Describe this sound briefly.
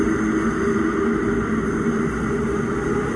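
London Underground 1995 Stock train running through the deep tube tunnel.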